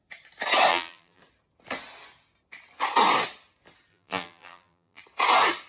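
Packing tape pulled off a handheld tape dispenser in three loud ripping strips, about two and a half seconds apart, with lighter crinkles and taps of plastic bubble wrap between them.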